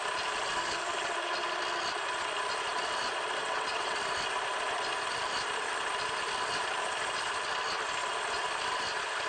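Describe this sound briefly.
Metal lathe running steadily, its cutting tool turning down a steel shaft, with a steady motor and gear whine.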